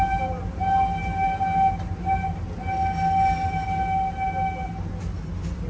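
Wildlife Express Train's steam locomotive whistle blowing one steady note in four blasts, long, long, short, long, the railroad grade-crossing signal, over the low rumble of the train getting under way.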